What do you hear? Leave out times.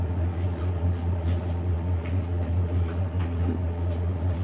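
A steady low hum with faint, scattered clicks and soft squishy rustles as a piping bag of buttercream is handled and squeezed.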